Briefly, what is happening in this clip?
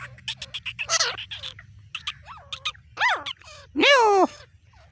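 Grey francolin calling: a quick string of short, sharp notes.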